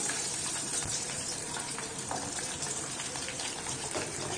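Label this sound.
frying food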